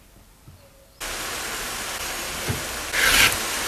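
Sheets of paper being slid and rubbed over a cutting mat, heard as two rustling scrapes in the last second, the second starting with a sharp tap. Under them is a steady hiss that sets in suddenly a second in.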